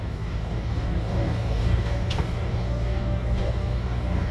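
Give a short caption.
Scania bus engine working hard, heard from inside the saloon: a loud thrash whose pitch steps up and down a few times as the bus pulls and changes gear.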